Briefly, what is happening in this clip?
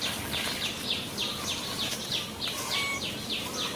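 Forest ambience.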